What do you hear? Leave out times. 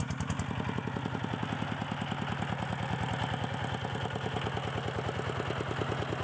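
Single-cylinder diesel engine of a two-wheel walking tractor running under load as it pulls a loaded trailer, with a steady rapid beat of firing strokes.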